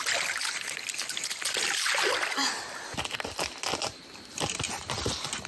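Sneakers skimming and splashing through shallow river water, then a few sharp scuffing steps on bare rock in the last couple of seconds.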